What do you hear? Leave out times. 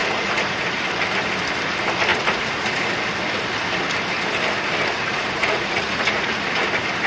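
Steady rain falling, with many single drops ticking close by.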